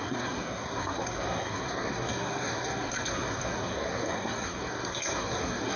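Border collie puppy dabbling in a stainless steel bowl of water, making small wet splashes and drips with scattered light clicks against the metal. The sharpest click comes a little past five seconds in.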